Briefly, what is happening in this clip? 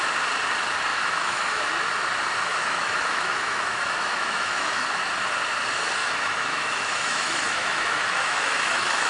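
Eurocopter EC135 air-ambulance helicopter running on the ground with its rotor turning.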